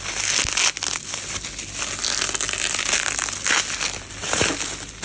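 Plastic bubble wrap crinkling in irregular bursts as hands squeeze and pull at it to open the package.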